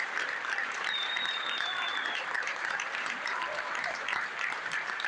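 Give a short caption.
Audience applauding steadily.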